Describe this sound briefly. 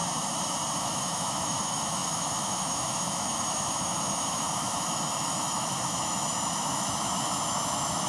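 Gas turbine engine of a large RC scale UH-1 Huey helicopter starting up. A steady hissing whine has high tones that slowly climb in pitch and grow louder as the main rotor begins to turn.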